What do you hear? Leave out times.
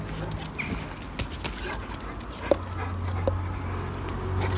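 Dogo Argentino dogs whimpering and scuffling as they tussle over a toy.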